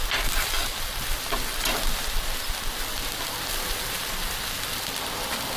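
Tenderized steak, red onions and sweet peppers sizzling on a Blackstone flat-top griddle, a steady hiss, with two sharp clicks from the metal spatulas about half a second and one and a half seconds in.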